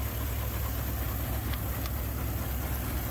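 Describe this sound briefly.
Belt-driven threshing machine running steadily while threshing grain, with the tractor engine that powers it running at a steady speed.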